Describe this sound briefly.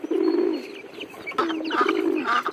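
Farmyard poultry calls.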